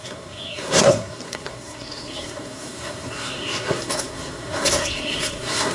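A single sharp knock about half a second in. After it, faint scraping and shuffling as the hinged, aluminium-framed solar panel array on the side of a bus is gripped by its bottom edge and pulled outward. Faint bird chirps sound now and then.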